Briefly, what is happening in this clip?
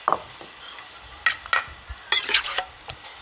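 Metal spoon stirring and tossing a sausage salad in a stainless steel mixing bowl, scraping and clinking against the metal.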